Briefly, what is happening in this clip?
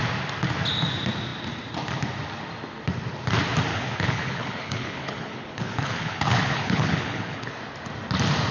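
Volleyballs being slapped by players' hands and bouncing off a wooden gym floor, many irregular thuds overlapping and echoing in a large hall. Short high sneaker squeaks on the court come in now and then.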